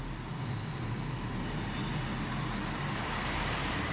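Transport for Wales diesel multiple unit running along the platform. Its diesel engines drone steadily under the broad rumble of its wheels on the rails.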